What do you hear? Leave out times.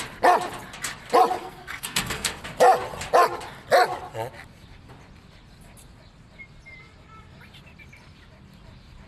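Bully kutta (Kohati gultair) dog barking in three runs of short, sharp barks.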